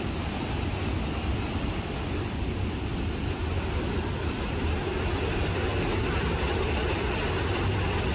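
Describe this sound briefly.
Maligne River rushing through a narrow limestone gorge.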